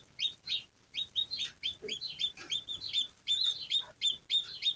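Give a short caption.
Newly hatched domestic chicks peeping in an incubator.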